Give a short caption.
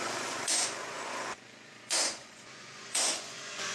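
Hand hammer striking red-hot leaf-spring steel on a round steel post anvil.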